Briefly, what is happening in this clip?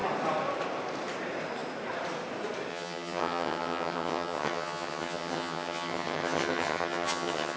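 Indistinct chatter of many people talking at once in a large hall.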